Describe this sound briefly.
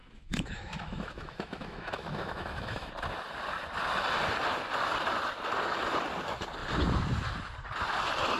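Skis sliding fast down snow.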